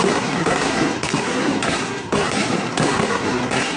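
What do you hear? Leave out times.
Fireworks display.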